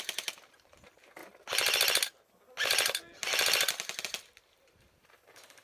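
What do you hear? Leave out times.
Airsoft guns firing rapid full-auto bursts.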